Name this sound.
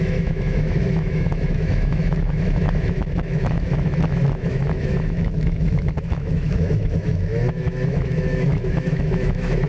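jet ski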